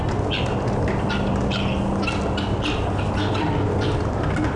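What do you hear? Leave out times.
Farmyard poultry calling: many short squawks and chirps, scattered and overlapping, over a low steady hum.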